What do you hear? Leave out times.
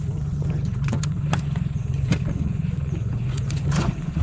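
Spinning rod and reel being cast and reeled in.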